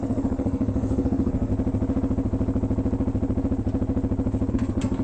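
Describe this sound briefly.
Suzuki dirt bike's engine running at low speed with a steady, even pulse as the bike rolls up and stops.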